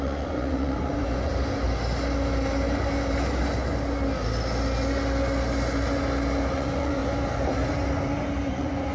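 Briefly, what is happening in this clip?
Tracked excavators running at a steady working pitch, with a constant hydraulic whine over the engine rumble.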